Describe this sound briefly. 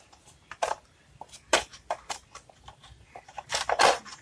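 Hard plastic case of a d.light solar lantern being handled and turned over, giving scattered clicks and knocks.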